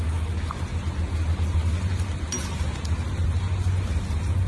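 Meat and vegetable stew boiling hard in a cast-iron cauldron over a wood fire, an even bubbling hiss over a steady low rumble. A couple of sharp clicks come about halfway through.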